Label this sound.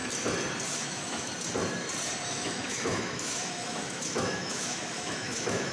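weaving loom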